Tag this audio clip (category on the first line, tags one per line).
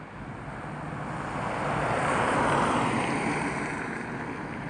Soundscapes > Urban
CarInTampere
vehicle